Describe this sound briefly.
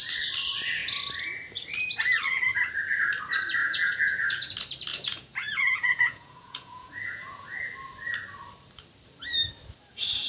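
Murai Borneo (white-crowned shama) singing hard.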